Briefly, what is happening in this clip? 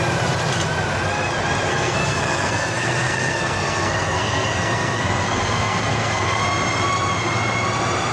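Caterpillar 657 twin-engine scrapers' diesel engines running under load, a steady heavy drone.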